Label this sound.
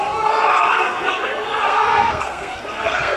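shouting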